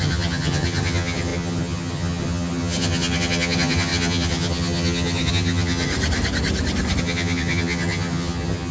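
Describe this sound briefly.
Wooden hand-drill spindle spun back and forth between the palms, grinding against a 2x6 fireboard to build a friction-fire ember.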